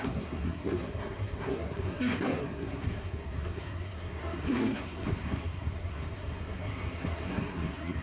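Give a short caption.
Long freight train's wagons rolling past: a steady low rumble of wheels on rail.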